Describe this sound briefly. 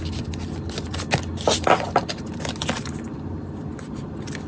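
Collage paper sheets being handled and flexed.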